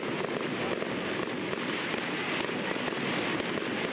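Fireworks going off in a dense, unbroken stream of rapid pops and bangs, with no gaps.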